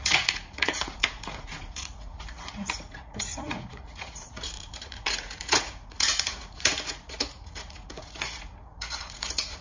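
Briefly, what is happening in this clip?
Stiff clear plastic blister packaging crackling and clicking as it is handled and pried open by hand, a steady stream of sharp clicks and crinkles.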